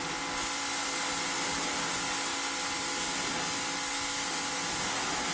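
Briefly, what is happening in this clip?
Greenworks Pro 2200 PSI electric pressure washer running steadily: a steady motor-and-pump hum under the hiss of the water jet from a 25-degree nozzle striking wooden deck boards.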